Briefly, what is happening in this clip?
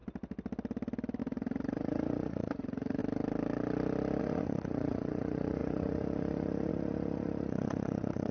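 Honda XR650R supermoto's single-cylinder four-stroke engine under way.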